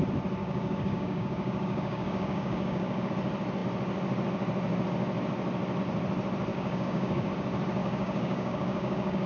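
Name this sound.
electric locomotive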